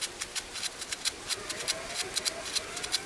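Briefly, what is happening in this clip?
Facial tissues pulled one after another from a Nepia tissue box, each pull a short crisp papery snap. A few separate snaps come first.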